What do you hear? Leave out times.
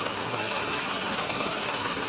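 An engine running steadily at idle, loud and unchanging.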